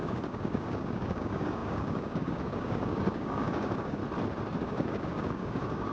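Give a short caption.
Yamaha Fazer 250's single-cylinder engine running steadily at highway cruising speed, under a steady rush of wind and road noise.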